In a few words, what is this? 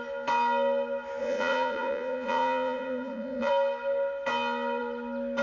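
church bell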